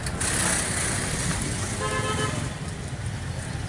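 Busy city street traffic heard from a moving vehicle, with a loud hiss in the first second or so. A vehicle horn honks once for about half a second near the middle.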